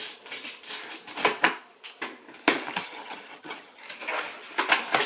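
Cardboard box being opened by hand: flaps pulled back, with irregular crackling, scraping and sharp clicks of the cardboard.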